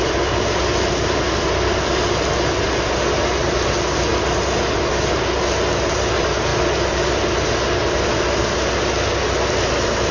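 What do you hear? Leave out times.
Stone slinger truck running steadily, its conveyor throwing a continuous stream of 3/4-inch crushed stone that showers onto the gravel trail ramp.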